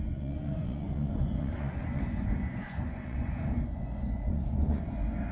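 Berlin tram running along a street, heard from inside the car: a steady low rumble from the wheels on the rails and the running gear.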